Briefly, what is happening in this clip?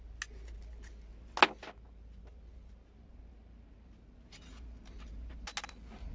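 Wooden sickle handle being split and pried off its rusty steel tang with a flat chisel-like tool in a bench vise: irregular sharp knocks, wood cracking and splintering, and metal scraping on wood.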